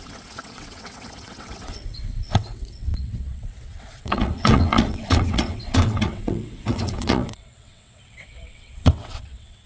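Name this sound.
rolling pin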